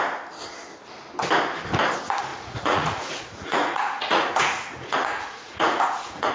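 Table tennis rally: the ball clicking off the paddles and the table, about two hits a second.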